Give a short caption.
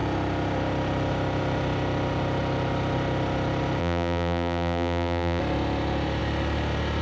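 Motorcycle engine running steadily while being ridden, loud and close, with only slight changes in pitch.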